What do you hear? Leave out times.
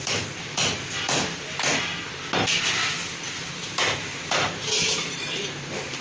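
Heavy butcher's cleaver chopping lamb ribs on a wooden chopping block.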